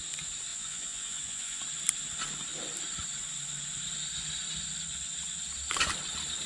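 Steady high-pitched insect drone, holding two even tones, with a sharp click about one and a half seconds in and a short cluster of clicks about five and a half seconds in from metal pliers and a lip grip handling the hooked snakehead.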